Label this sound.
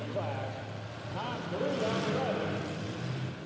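car engine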